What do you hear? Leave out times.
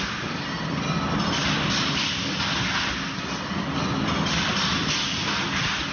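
Automatic cup packaging and counting machine running.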